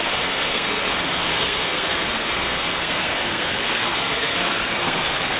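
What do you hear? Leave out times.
Steady, even hiss with no distinct events.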